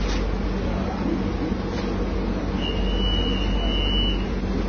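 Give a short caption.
Metro train running, heard from inside the carriage.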